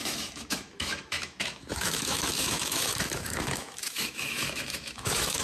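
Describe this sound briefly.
A metal spoon clicking and scraping against a ceramic dish as guacamole is spooned in.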